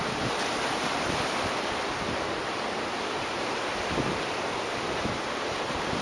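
Steady rushing of ocean surf and wind, with the wind buffeting the camera microphone in irregular low rumbles.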